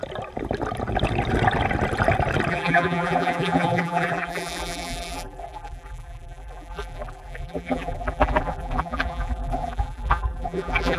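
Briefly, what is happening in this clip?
Scuba diver breathing through a regulator underwater.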